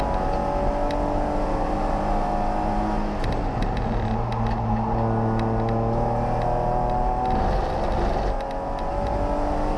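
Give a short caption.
Race car engine heard from inside the stripped, caged cockpit, running hard.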